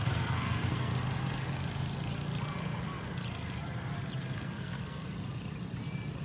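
An insect chirping in three runs of short, evenly spaced pulses, about six a second, over a low engine hum that slowly fades away.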